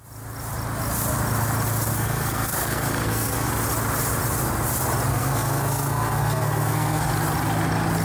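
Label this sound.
horse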